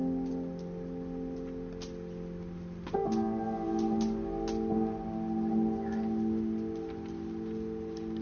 Camp Exodus - Balz is playing the tapes at the Camp Exodus
camp exodus is a performative architecture, a temporary laboratory, an informative space station in the format of a garden plot.
orientated on the modular architectures and "flying buildings", the camp exodus compasses five stations in which information can be gathered, researched, reflected on and reproduced in an individual way. the camp archive thus serves as a source for utopian ideas, alternative living concepts, visions and dreams.
Balz Isler (Tapemusician) was invited to experiment with Gordon Müllenbach (Writer).
2 August, ~17:00